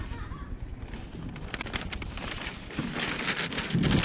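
Pink butcher paper being picked up and handled, crinkling and rustling, with the crackle growing denser in the second half.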